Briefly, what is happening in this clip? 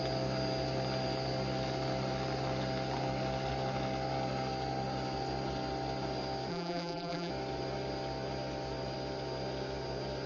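Capsule coffee machine running its brew cycle: a steady hum.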